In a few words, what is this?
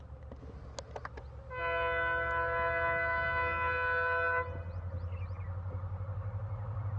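train horn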